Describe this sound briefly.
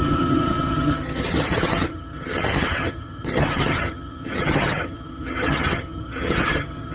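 Bench grinder running with a steady hum.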